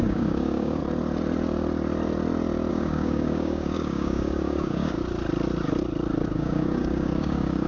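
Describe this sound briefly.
Dirt bike engine running under load, its note dipping and picking up again several times as the throttle is worked.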